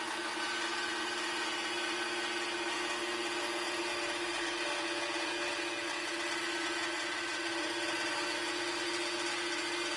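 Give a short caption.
Handheld angle grinder running steadily as it cuts a straight line through a painted sheet-metal panel, throwing sparks.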